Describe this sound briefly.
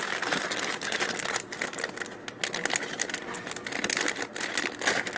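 A clear plastic LEGO parts bag crinkling as hands handle it and pull it open, with many sharp crackles.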